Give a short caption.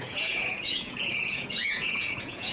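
Budgerigars chirping in rapid, unbroken chatter, many short high chirps close together.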